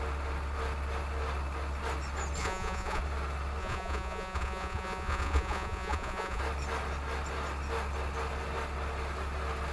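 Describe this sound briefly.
Ursus tractor's diesel engine running steadily at road speed, heard from inside the tractor's cab.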